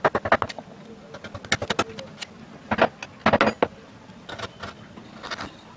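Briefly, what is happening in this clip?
Carving gouge cutting into a wooden relief panel: several bursts of rapid crackling clicks as the blade chips through the wood.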